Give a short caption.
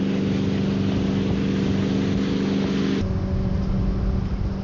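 Motorboat engine running at speed as the boat passes, a steady hum, with wind on the microphone.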